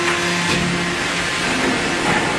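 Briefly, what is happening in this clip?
Four-column hydraulic deep drawing press running, its hydraulic pump unit giving a steady loud hum as the ram is lowered under manual control onto the sheet metal.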